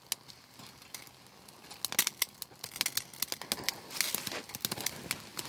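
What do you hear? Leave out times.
A wood fire catching in a small stainless-steel camp stove, with sharp crackles and pops from damp kindling.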